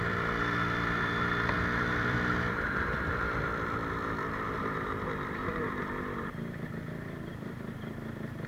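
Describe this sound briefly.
Yamaha RXZ's two-stroke single-cylinder engine running while the bike is ridden.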